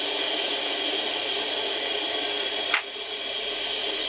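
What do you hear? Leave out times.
About seven quick clicks.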